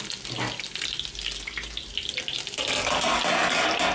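Salmon fillet frying skin-side down in hot butter and olive oil, sizzling and crackling, growing louder and denser about three seconds in. The grease is getting a little too hot.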